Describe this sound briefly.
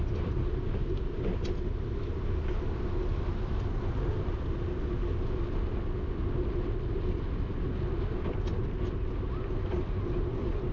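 Steady low rumble of a bicycle rolling along a paved cycle path, tyre noise mixed with wind on the microphone, with a steady hum and a few light ticks.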